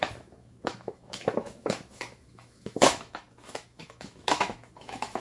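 A toy truck's box packaging being handled and pried open: irregular clicks, crackles and scrapes, the loudest a sharp snap about two and a half seconds in.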